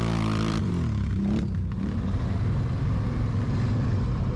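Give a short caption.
ATV engine running hard at high revs, its pitch holding steady and creeping up.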